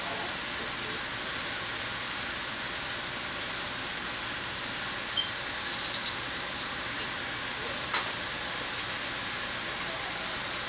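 Chicken pieces frying in a nonstick skillet, a steady sizzle, with one sharp click of the fork against the pan about eight seconds in.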